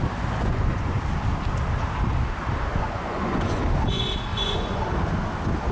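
Street traffic noise with a constant low rumble, and a brief high-pitched double beep about four seconds in.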